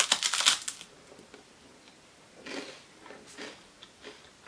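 Biting into a crisp, dry coconut wafer bar: a quick run of crackling crunches in the first second, then quieter chewing.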